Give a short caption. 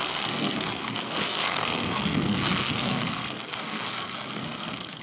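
Bicycle chain cranked backwards through a plastic chain-cleaning tool filled with cleaning solution.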